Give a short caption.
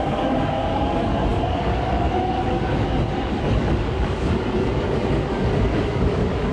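Electric commuter train running in along the platform.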